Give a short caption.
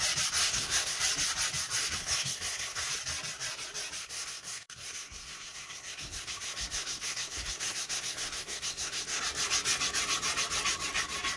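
Wooden electric guitar body being hand-sanded with a sanding block in rapid back-and-forth strokes, smoothing the belly and arm carves.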